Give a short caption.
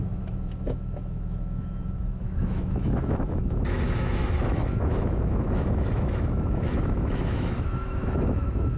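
Rollback tow truck's engine running steadily with a thin steady whine while a car is let down the tilted bed.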